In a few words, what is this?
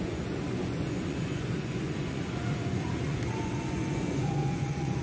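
test tone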